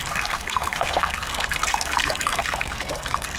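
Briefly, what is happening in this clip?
Running water trickling steadily, with a faint low hum beneath it.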